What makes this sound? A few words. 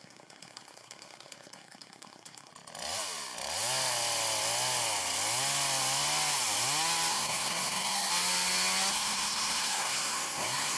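chainsaw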